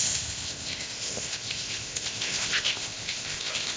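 Water from a garden hose splashing and pattering onto glass solar panels, a steady hiss of falling water.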